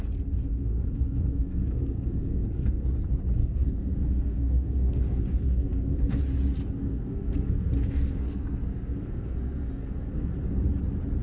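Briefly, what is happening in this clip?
Car driving, heard from inside the cabin: a loud, steady low rumble of engine and tyres with a steady hum over it. Scattered clicks and knocks come through.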